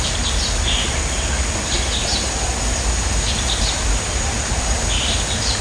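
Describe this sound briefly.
Outdoor wildlife ambience.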